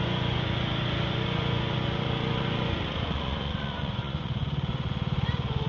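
Lawnmower engine running steadily. About three seconds in its sound changes and settles into an even, pulsing chug.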